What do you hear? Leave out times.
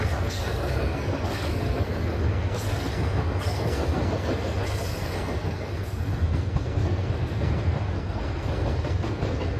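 BNSF double-stack intermodal freight train rolling past. Its container well cars clatter steadily, with the wheels clicking over rail joints and a few brief high wheel squeals.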